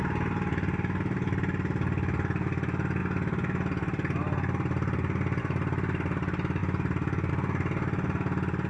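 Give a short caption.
Engine of a motorized outrigger boat (bangka) running steadily at cruising speed, over a steady hiss of water and wind.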